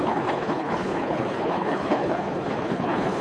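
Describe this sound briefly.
New York City subway train pulling out of the station: steady loud rumble and clatter of the cars and wheels on the rails as it moves off past the platform.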